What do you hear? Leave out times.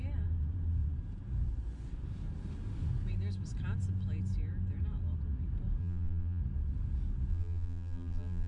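Steady low rumble of a car's engine and tyres heard from inside the cabin while it drives slowly on snowy streets, with faint voices at times.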